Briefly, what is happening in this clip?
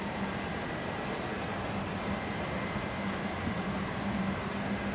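Steady mechanical drone of workshop machinery with a constant low hum.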